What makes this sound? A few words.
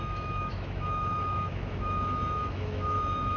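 backup alarm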